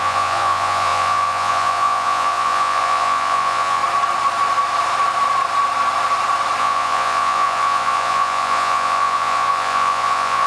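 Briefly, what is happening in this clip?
2008 Yamaha FJR1300A's inline-four engine idling steadily, with a constant high hum over the running noise.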